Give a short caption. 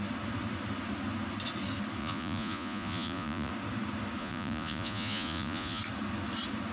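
Water boiling in a stainless steel pot, with a metal skimmer ladle clinking and scraping against the pot several times as Brussels sprouts are scooped out. A steady low hum runs underneath.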